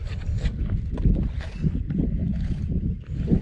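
A low, fluctuating rumble of wind on the microphone outdoors, with a few scattered soft clicks and rustles of handling.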